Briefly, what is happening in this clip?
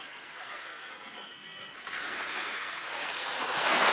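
Sea waves washing in and out in slow swells, about five of them.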